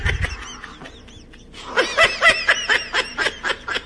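High-pitched rapid snickering laughter in two bouts, the second starting about two seconds in, with about six quick pulses a second.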